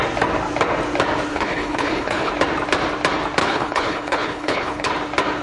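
Little Giant mechanical power hammer striking a red-hot bar held in tongs on its anvil die: a steady run of sharp blows, about three a second, that stops just before the end.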